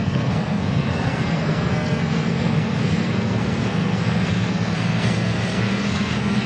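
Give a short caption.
Several dirt-track stock car engines running hard in a race, a continuous loud drone whose pitch rises and falls as cars accelerate and go by.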